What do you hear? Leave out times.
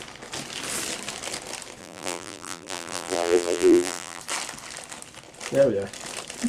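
Crinkling of a liquorice allsorts sweet packet as it is opened and rummaged through by hand, a dense crackle running on with small pauses.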